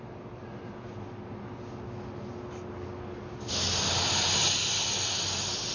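Gravity-feed LVLP paint spray gun triggered about three and a half seconds in, a sudden steady hiss of compressed air atomizing base coat onto a car door. The start before it is quiet.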